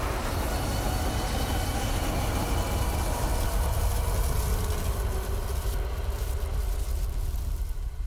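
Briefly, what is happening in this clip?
Flamethrower jetting fire in one long continuous burst.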